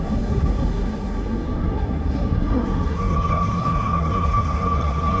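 Diesel passenger train running across a curved viaduct with a steady rumble. From about two and a half seconds in, a steady high-pitched squeal of the wheels rides over it.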